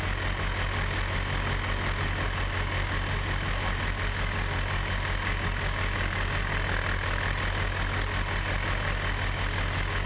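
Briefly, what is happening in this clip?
Tecnam P92 ultralight aircraft's engine and propeller running steadily, a constant low drone with no change in pitch.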